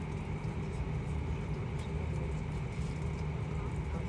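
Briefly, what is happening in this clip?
Cabin noise inside an Airbus A340-500 taxiing: its four Rolls-Royce Trent 500 engines running at low taxi power with the airframe's ground rumble, a steady low hum with a few steady tones over it.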